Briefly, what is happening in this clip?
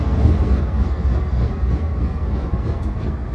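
Tram running, heard from inside the car.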